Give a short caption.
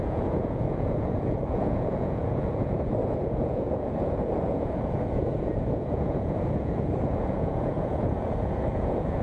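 Motorcycle on the move: a steady rush of wind on the camera microphone over the drone of the engine.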